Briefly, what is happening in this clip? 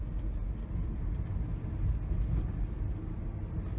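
Steady low rumble of a car driving, heard from inside the cabin: engine and tyre road noise at a constant speed.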